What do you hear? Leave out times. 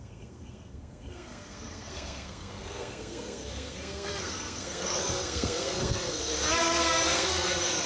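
Blade 200 QX quadcopter's propellers and brushless motors buzzing as it flies in close overhead, growing louder and wavering in pitch with the throttle.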